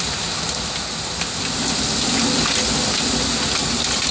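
Scattered raindrops ticking on a semi-truck cab's window and roof over a low steady rumble.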